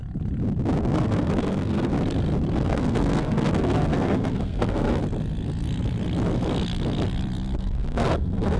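Honda 450 quad's single-cylinder four-stroke engine running hard as it is ridden across loose sand, heard from a distance under heavy wind buffeting on the microphone.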